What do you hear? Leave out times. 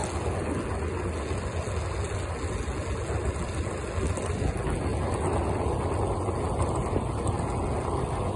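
Electric skateboard riding on rough asphalt: a steady loud rumble of the wheels rolling, with the drive motor running, a motor sound its owner calls weird.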